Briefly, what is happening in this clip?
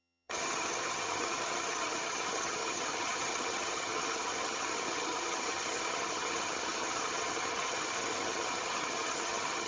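Laser engraving machine running: a steady, even fan-like noise over a low hum, with a few faint ticks.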